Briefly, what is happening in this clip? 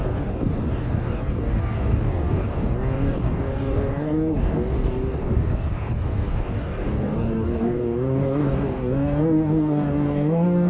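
Can-Am Maverick X3 turbo side-by-side's three-cylinder engine heard from the cockpit, driven hard over a dirt track. Its pitch rises and falls again and again as the throttle is opened and lifted, over a constant noise of tyres and gravel.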